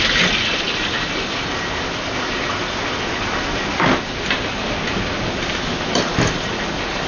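Sharp metal clanks of a stainless steel tray with a wire rack and tongs being set down and handled on a stainless steel counter: a loud one about four seconds in, a lighter one just after, and two more around six seconds. Under them a steady background hiss.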